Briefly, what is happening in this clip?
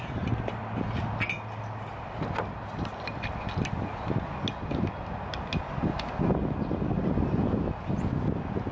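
Scattered light clicks and rubbing as plastic end caps are pushed and worked into the ends of a metal bike-rack rail by hand, over steady outdoor noise.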